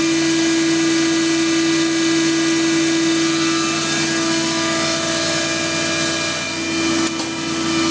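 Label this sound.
engine room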